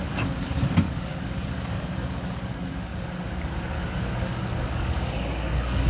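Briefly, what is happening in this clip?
Diesel engine of heavy earthmoving machinery running steadily under load, swelling and easing in two long cycles. A few sharp knocks.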